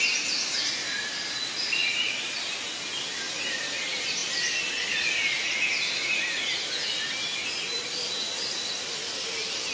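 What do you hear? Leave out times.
Many birds chirping and calling in a dense overlapping chorus.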